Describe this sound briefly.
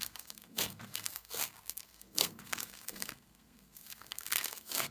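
Hands squishing, pressing and stretching a large lump of fluffy slime with foam beads: dense, irregular sticky crackles and pops of trapped air.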